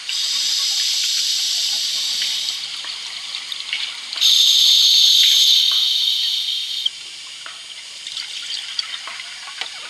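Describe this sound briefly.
A scuba diver breathing through a regulator, heard through an underwater camera housing.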